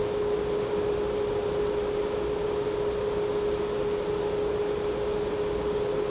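Steady hum at a single pitch over an even background hiss, unchanging throughout: room tone.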